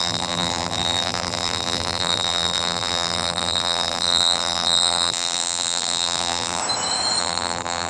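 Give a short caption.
Train wheels squealing on curved track and points as a passenger multiple unit rolls through the station.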